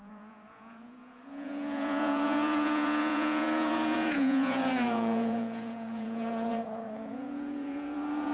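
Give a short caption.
Renault Clio Maxi Kit Car rally engine running hard, held at high revs with its pitch stepping up and down through gear changes and dropping away for corners.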